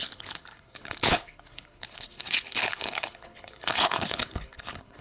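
A trading card pack's wrapper being torn open and crinkled by hand: a sharp snap of the tear about a second in, then irregular crinkling rustles as the wrapper is pulled apart.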